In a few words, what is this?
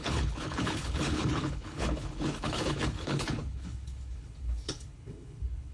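handling noise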